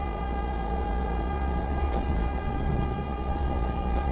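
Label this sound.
truck horn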